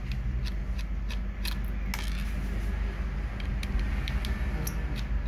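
Irregular small metallic clicks and ticks of a Phillips screwdriver working the screws out of a 2.5-inch laptop hard drive's metal mounting caddy. The sharpest click comes a little past one and a half seconds in, over a steady low hum.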